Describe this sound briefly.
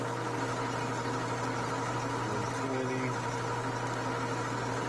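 Metal lathe running under power and taking a cut in a pinion gear blank, throwing metal chips.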